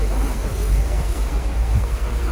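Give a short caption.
Snowy city street ambience: traffic on a slushy road with wind.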